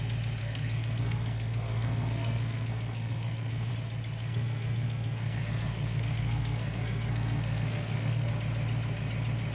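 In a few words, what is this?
truck engine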